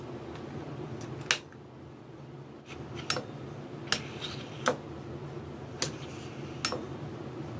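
Six sharp clicks, mostly in pairs less than a second apart, over a low steady hum: a 24 V DC plug-in relay pulling in and dropping out as the air cylinder's piston magnet is slid by hand past a 2-wire reed switch, switching the relay coil on and off.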